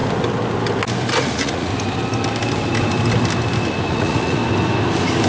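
Steady engine and road rumble heard from inside a moving car, with two sharp clicks a little over half a second in.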